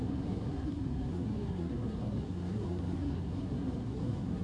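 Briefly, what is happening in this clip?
Steady low drone of a helicopter's engine and rotor heard from inside the cabin in flight, with a few steady low hum tones and no change in pitch or level.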